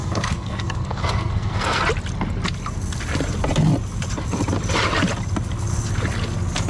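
Small fishing boat's motor running steadily with a low hum, with irregular knocks and clatters as fish and the cast net are handled in the boat.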